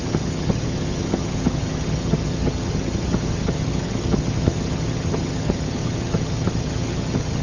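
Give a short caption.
Playback noise from a blank stretch of videotape: a steady hiss over a buzzing hum with many overtones, with frequent faint irregular ticks of crackle.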